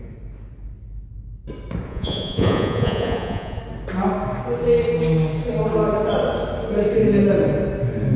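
Badminton play in a large hall: sharp racket hits and high squeaks of shoes on the court floor about two seconds in, followed by players talking, their voices echoing in the hall.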